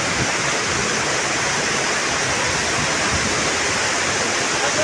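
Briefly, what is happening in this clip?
Heavy rain pouring steadily: a dense, even hiss that holds at the same level throughout.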